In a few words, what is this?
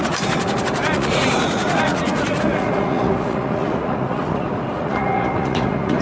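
bell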